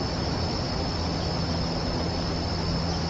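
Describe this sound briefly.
Insects trilling in a steady, unbroken, high-pitched chorus over a low, uneven rumble.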